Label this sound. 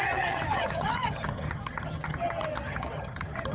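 baseball bat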